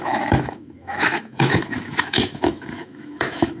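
A small cardboard box being handled and opened by hand: a series of sharp scrapes and clicks as the flap is pulled open, with paper rustling.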